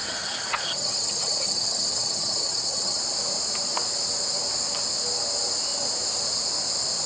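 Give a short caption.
A faint, steady, high-pitched chorus of insects, unbroken throughout, with a few soft ticks scattered through it.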